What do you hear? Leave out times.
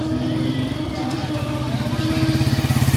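Motorcycle engine approaching at low speed.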